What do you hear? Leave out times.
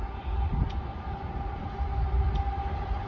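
A CN diesel-hauled freight train approaching and passing.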